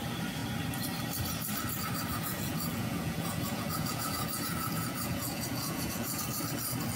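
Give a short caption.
Manual toothbrush scrubbing teeth.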